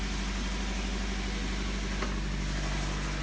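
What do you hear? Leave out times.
Boat engine idling steadily with a low, even hum.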